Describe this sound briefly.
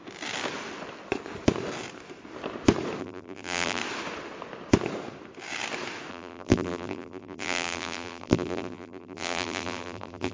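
Celtic Fireworks Lunar Plume 25-shot barrage cake firing.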